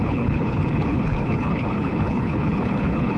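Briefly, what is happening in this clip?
Steady wind and road noise rushing over a bike-mounted camera's microphone while riding a road bike along an asphalt road.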